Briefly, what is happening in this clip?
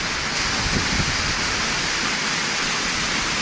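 Water rushing over small rock cascades in a mountain stream, a steady, even hiss.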